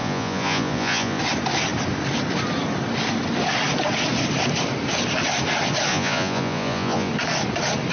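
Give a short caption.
A paintbrush rubbing wet paint onto rough wooden stair boards in a series of short, irregular scratchy strokes.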